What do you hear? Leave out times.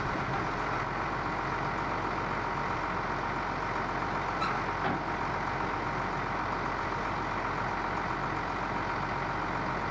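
International DT466 inline-six turbo diesel running steadily at idle while it powers the hydraulics that lower the dump body and swing the plow blade.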